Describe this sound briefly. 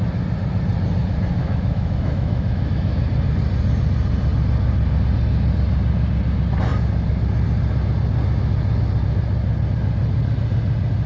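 Loaded open-top gravel hopper cars of a freight train rolling slowly past, making a steady low rumble, with two brief sharp clicks from the wheels.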